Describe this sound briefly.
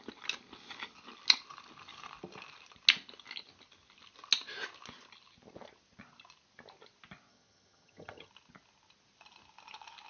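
Close-miked chewing of curry-soaked bread.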